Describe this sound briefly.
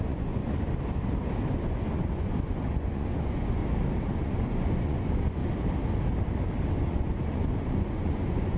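Alfa Romeo 33 driving at a steady road speed: a constant low rumble of road and driving noise with wind buffeting the microphone, with no distinct engine note standing out.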